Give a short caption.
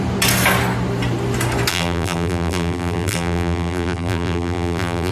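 Sharp metallic clinks and taps as steel bracket parts and locking pliers are handled and set on a steel welding table.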